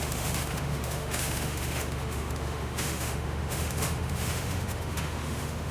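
Steady low machinery hum of a machine shop, with faint scattered clicks and rustles of parts being handled.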